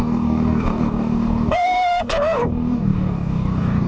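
Go-kart engine running at a steady note at racing speed, heard from on board the kart, its pitch dropping a little about three seconds in. About two seconds in, the driver gives a brief loud shout, flat and then falling in pitch.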